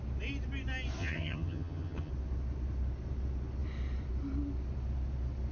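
Semi truck engine idling with a steady low hum, heard from inside the cab with the door open. A short high-pitched laugh comes about a second in.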